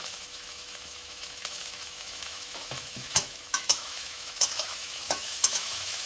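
Cauliflower, carrot and French beans sizzling in hot oil in an aluminium kadai, while a metal spatula stirs them, scraping and knocking against the pan several times from about three seconds in.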